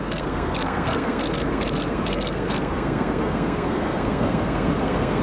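Passenger train running past with a steady rumble that grows slowly louder as its coaches go by. An irregular series of sharp clicks comes in the first three seconds.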